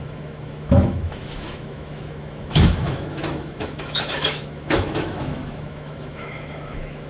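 Several sharp knocks and thumps of things being handled and bumped. The loudest come about half a second in and about two and a half seconds in, with lighter clattering and another knock after them.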